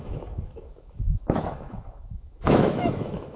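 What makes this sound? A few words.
firework cake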